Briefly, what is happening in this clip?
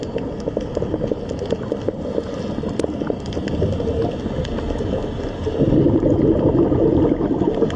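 Underwater ambience: a steady low rush and gurgle of moving water, with scattered sharp clicks.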